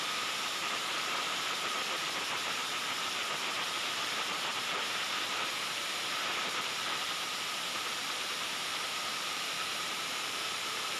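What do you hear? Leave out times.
Racing motorcycle engine held at high revs on a stand: a loud, steady, harsh drone that hardly changes.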